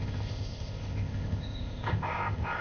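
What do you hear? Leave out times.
Auto rickshaw's small engine running with a rapid low pulsing, heard from inside the open cab while riding.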